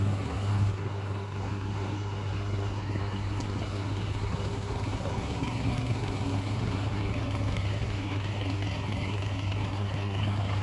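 Large truck's diesel engine idling with a steady low hum, with two brief louder sounds about half a second in.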